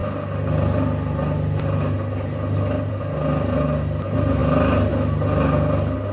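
Electric potter's wheel motor humming steadily as the wheel turns, with light rubbing of wet clay under the hands, a little stronger about four and a half seconds in.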